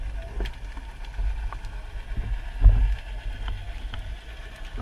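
Underwater sound from a submerged camera: a low, muffled rumble of moving water with scattered sharp clicks, and a heavier thump about three seconds in.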